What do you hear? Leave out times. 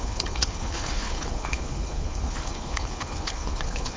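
European badger eating food off the ground, with irregular sharp crunches and clicks of chewing and snuffling, over a steady low background rumble.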